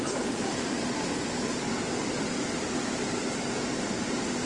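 Steady running noise of an MTR C-Train metro train and its underground platform: a constant low hum under an even wash of station noise.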